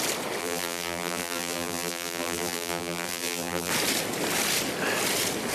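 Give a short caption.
Surf breaking and washing up a sandy beach, a steady rushing noise with short repeated hissing surges, mixed with wind on the microphone.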